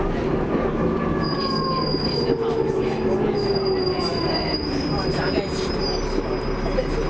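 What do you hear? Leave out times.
Cabin sound of a Transbus Trident double-decker bus on the move: a steady engine and drivetrain drone with a whine.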